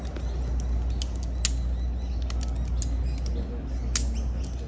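Climbing hardware being handled, with a few sharp metallic clicks and clinks, the loudest about one and a half seconds in and again about four seconds in, over a steady low rumble.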